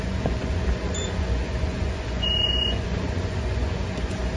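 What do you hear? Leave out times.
Multimeter in continuity mode giving short, high, single-pitched beeps, about six at irregular intervals, each time its test probes bridge two connected points on a switch-mode power supply board.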